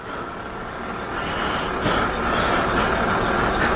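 A steady rumble with hiss, growing gradually louder.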